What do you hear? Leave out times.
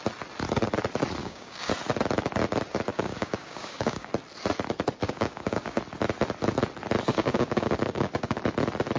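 Fireworks display.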